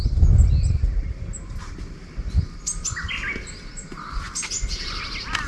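Small birds chirping in pine woodland: a run of short, high rising notes, then fuller warbling calls in the middle. A low rumble about half a second in is the loudest sound.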